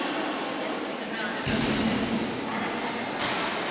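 Indistinct voices echoing in a large sports hall, with a sudden thud about one and a half seconds in.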